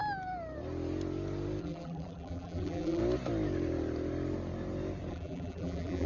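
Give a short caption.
Four-wheeler (ATV) engine running under way, its pitch rising and falling as the throttle is opened and eased off.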